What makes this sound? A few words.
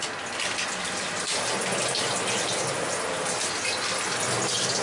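water tap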